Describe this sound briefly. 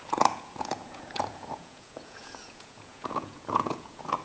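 Dog gnawing a bone held between its front paws: irregular crunching bites, some single and some in quick clusters, with short pauses between.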